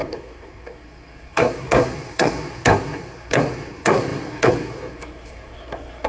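A hammer striking a metal punch held up against the underside of an aircraft tail surface, working a rusty bolt out. About seven sharp, ringing blows come roughly half a second apart from about a second in, followed by a couple of lighter taps.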